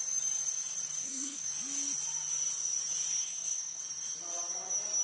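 Passenger train coaches rolling slowly into a station platform with a steady high-pitched metallic squeal over a low hum, as the arriving train slows. Two short low hoots sound about a second apart early on, and a voice starts near the end.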